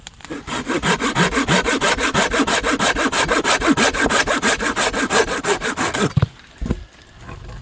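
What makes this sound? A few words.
hand saw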